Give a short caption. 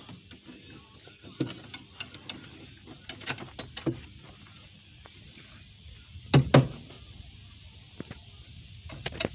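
Hand hammer knocking on a foundation formwork box.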